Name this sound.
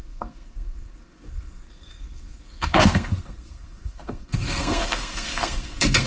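digging tool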